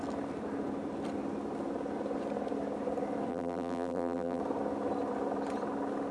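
An engine running steadily, a constant drone with a few faint sharp snaps over it.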